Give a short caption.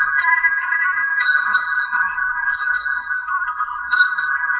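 Tiered brass wind bell, a hanging string of small brass bells, ringing in the breeze: several clear tones sustaining and overlapping as the bells are struck again and again.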